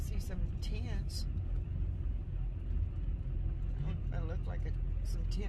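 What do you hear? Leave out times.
Steady low rumble of a car's engine and tyres, heard from inside the vehicle as it drives slowly along a paved road.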